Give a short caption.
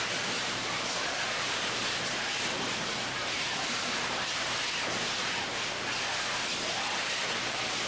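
Ambience of a group practising with wooden bokken swords in a dojo: a steady rushing hiss with irregular swells, over a faint low hum.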